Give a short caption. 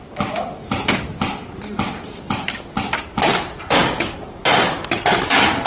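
Paintball markers firing.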